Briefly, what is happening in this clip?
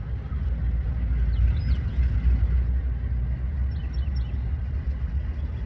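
Steady low rumble of a Norfolk Southern diesel locomotive's engine as it pulls its train slowly out of the yard. A few short high chirps come through over it.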